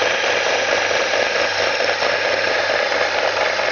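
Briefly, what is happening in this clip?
Vertical bandsaw cutting out a metal bracket plate, the blade running steadily through the metal.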